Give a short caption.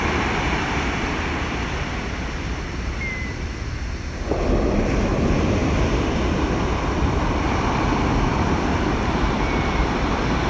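Steady rushing of wind and surf on an outdoor microphone.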